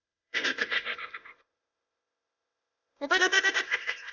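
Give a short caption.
Rapid, high-pitched giggling laughter.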